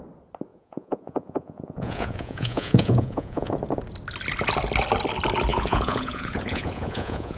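A few light clicks, then water pouring into a cup from about one and a half seconds in, running steadily until the end.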